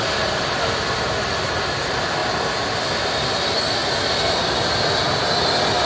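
Eurocopter EC135 air ambulance helicopter running on the ground during start-up, its twin turbine engines spun up: a steady high turbine whine over the rush of the turning rotor, slowly getting louder toward the end.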